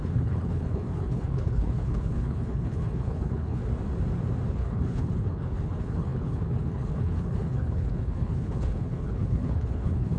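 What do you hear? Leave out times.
Steady low rumble of a car driving on an open road, tyre and engine noise heard from inside the cabin.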